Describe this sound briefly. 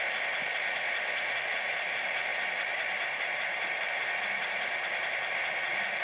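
HO-scale EMD F7A model locomotive's onboard sound decoder playing diesel engine running sounds through its small speaker, steady and tinny.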